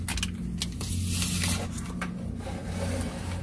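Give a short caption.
Scattered clicks, knocks and rustling of objects being handled, over a steady low hum.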